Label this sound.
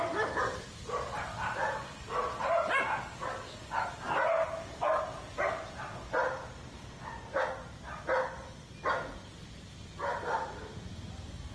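dog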